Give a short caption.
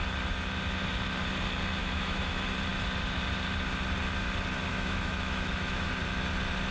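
Kolb FireFly ultralight's engine and propeller running steadily at constant throttle in flight.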